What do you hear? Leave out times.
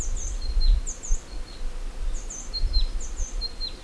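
Small songbirds chirping, with a couple of rapid trills.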